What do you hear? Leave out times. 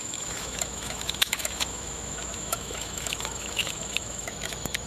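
Pruning shears snipping roselle stems: sharp clicks at irregular intervals over a steady, high-pitched insect drone.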